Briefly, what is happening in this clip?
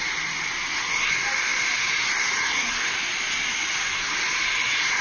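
Hand-held hair dryer running steadily: a constant rush of air with a high motor whine.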